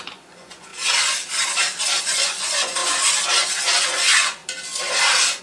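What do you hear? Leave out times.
A spatula scrapes and stirs a hot flour-and-oil roux in a cast iron skillet in a quick run of strokes.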